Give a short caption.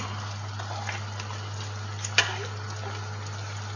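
Cream sauce with chicken, potatoes and carrots simmering in a wok, bubbling steadily.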